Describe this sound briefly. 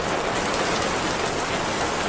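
Steady rain falling: an even hiss sprinkled with faint ticks of single drops.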